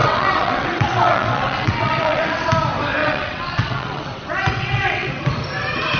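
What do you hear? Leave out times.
Basketball dribbling on a hardwood gym court under a steady mix of voices from players, coaches and spectators calling out, echoing in a large gym.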